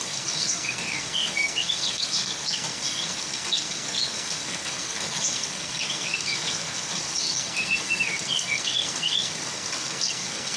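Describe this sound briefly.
Young oriental magpie-robin (kacer) singing in a cage, short chirps and whistled notes coming in quick runs with short pauses between, over the steady hiss of rain.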